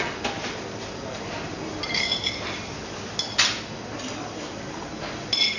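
Metal kitchen utensils clinking against stainless-steel bowls and pans: a couple of light clicks, then ringing clinks about one and a half seconds in, a sharper strike in the middle and another ringing clink near the end, over a steady background hum.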